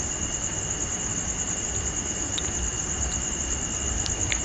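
Steady high-pitched background whine, with a fainter, lower steady tone beneath it over an even hiss, and a few faint ticks in the second half.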